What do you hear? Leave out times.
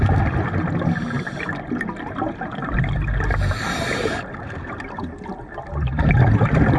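Scuba diver breathing through a regulator underwater.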